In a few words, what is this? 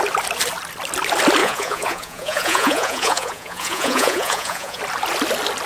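waves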